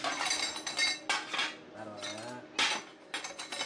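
Stainless steel exhaust pipe bends and metal offcuts clinking and clanking against each other as they are picked through and moved in a pile by hand, a string of ringing metal knocks with a sharp clank about three seconds in.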